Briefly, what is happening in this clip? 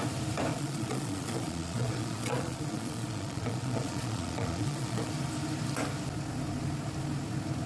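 A spatula stirring and scraping a thick onion, tomato and sesame paste frying in oil in a non-stick pan, the paste sizzling. Irregular sharp knocks and scrapes of the spatula on the pan sit over a steady low hum.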